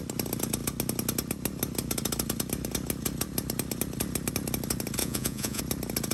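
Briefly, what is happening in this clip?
Small two-stroke petrol engine of a handheld garden tool running steadily, a rapid, even firing note throughout.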